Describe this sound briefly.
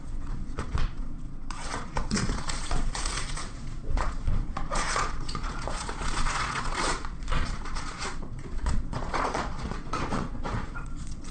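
Trading card packs being torn open and their wrappers crinkled, with scattered clicks and taps of cards and cardboard being handled.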